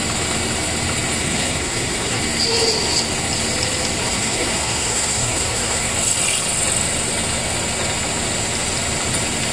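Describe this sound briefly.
Small metal lathe running steadily with its chuck spinning, while a twist drill in the tailstock bores into a G-10 fiberglass ferrule blank.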